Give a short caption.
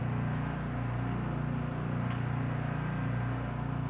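Steady low machine hum of the SST 2200 Turbo vacuum furnace running, with its vacuum pump holding the chamber under vacuum during the cool-down segment of a process.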